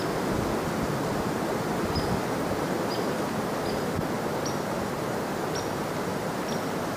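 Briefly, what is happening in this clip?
Steady woodland background hiss.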